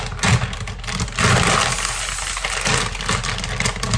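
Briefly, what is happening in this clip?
Plastic zip-lock freezer bag crinkling and rustling as it is handled and pressed shut along its zipper, with many small irregular clicks.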